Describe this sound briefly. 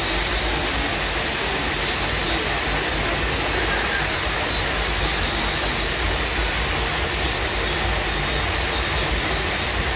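Outdoor ambience carried by a steady insect chorus, a high-pitched pulsing that repeats without pause, over a low background rumble.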